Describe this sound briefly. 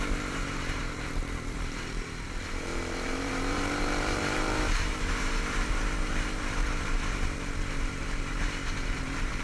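Motorcycle engine running under way, heard from a helmet-mounted camera, with steady wind rumble on the microphone.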